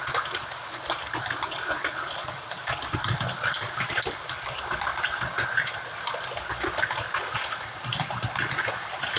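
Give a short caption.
HO-scale model train coaches rolling along sectional track, a low running hum with many quick irregular clicks from the wheels on the rails.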